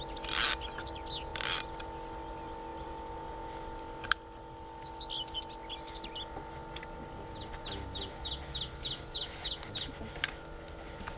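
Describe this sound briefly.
Spinning fishing reel being wound in short spells as the rod is jigged, with clicks and mechanical whirring, over a steady hum.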